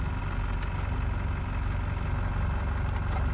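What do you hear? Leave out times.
Diesel engine of a 4x4 expedition truck running steadily under load in low range, heard inside the cab, as the truck works its way out of soft beach sand.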